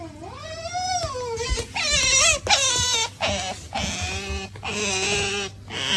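Asian small-clawed otter calling in a run of whining squeals that glide up and down in pitch. The calls turn harsher and screechier near the end.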